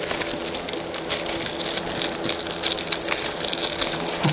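Plastic shrink-wrap on a sealed box of baseball cards crinkling and crackling as it is torn open and pulled off, a dense run of small crackles with a few louder snaps near the end. A faint steady hum lies underneath.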